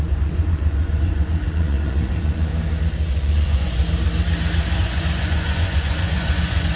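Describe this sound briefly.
The 1955 GMC pickup's hot-rodded V8 idling steadily, low and even.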